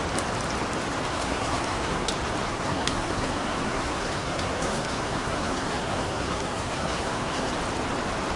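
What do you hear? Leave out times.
Steady pouring rain, with scattered sharp ticks of individual drops landing close by.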